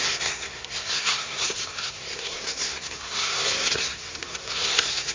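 Kitchen paper towel rustling and crinkling between fingertips as a small screw is rubbed inside it, with irregular soft crackles throughout. The screw is being wiped with WD-40 to clean oxidation off its thread.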